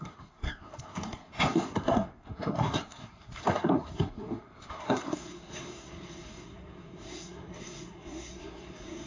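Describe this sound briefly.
Household cleaning sounds in a kitchen.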